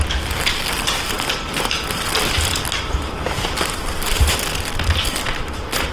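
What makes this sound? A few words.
paper rustling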